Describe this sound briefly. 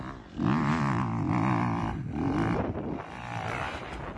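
Dirt bike engine revving as the rider climbs a steep dirt trail.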